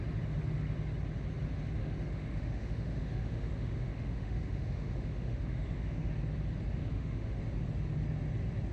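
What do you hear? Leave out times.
Steady low drone of ship engines from the tug and the large cargo ship it is pulling, unchanging throughout.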